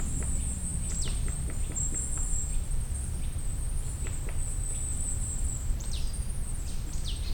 Soundscapes > Nature
Autumn Forest Ambiance in the Odenwald
This field-recording was made in the Odenwald, near the village of Hesselbach. Various birdsong can be heard, as well as the sound of a woodpecker at work. The sound of pines falling from the trees can be made out, as well as the wind. A plane passes overhead. The recording was made on 12 October 2025 at 13:12 using a Zoom H5.